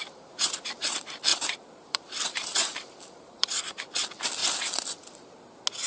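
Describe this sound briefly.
Ferrocerium rod struck again and again with a Fallkniven Idun knife to throw sparks into fatwood shavings: many short, harsh scrapes in quick runs with brief pauses between them.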